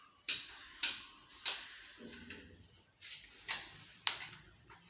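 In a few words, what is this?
taps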